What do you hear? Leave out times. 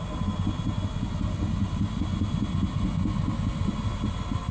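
A continuous low rumble that flickers and buffets irregularly, with a faint steady high tone above it.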